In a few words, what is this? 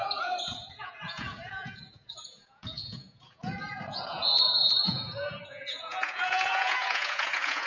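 basketball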